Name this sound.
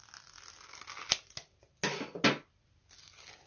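stress ball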